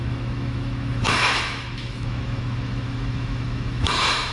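Softball bat striking a pitched softball twice, about three seconds apart: two sharp cracks, each followed by a short fading rush. A steady low hum runs underneath.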